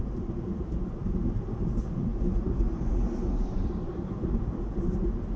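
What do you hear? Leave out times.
Steady low road and engine rumble of a car cruising at highway speed, heard from inside the cabin, with occasional faint clicks.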